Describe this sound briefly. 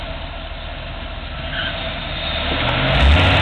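1986 Ford Bronco's fuel-injected engine idling.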